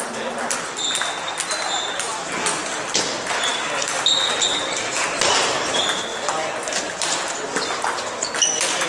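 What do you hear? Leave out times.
Table tennis balls clicking off bats and the table during a rally, with more clicks from play at neighbouring tables, over a background of voices in a large hall.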